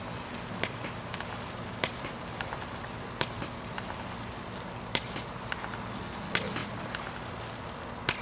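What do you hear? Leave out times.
A 200-gram consumer firework launching blue pearl stars with gold strobe tails.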